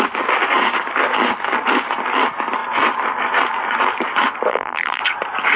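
Crunchy foam reshape ice coated in thick matcha powder being bitten and chewed: a dense, unbroken run of crisp crackling crunches.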